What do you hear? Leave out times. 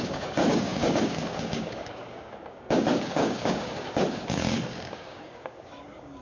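Röder 'Verführung' 114-shot, 25 mm fireworks compound firing.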